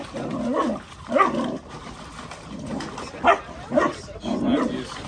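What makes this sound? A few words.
dog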